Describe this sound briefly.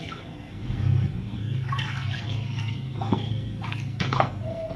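Corn masa being squeezed by hand in a water-filled bowl and pressed through a plastic strainer, with water sloshing and dripping into the bowl below, as agua de masa is strained.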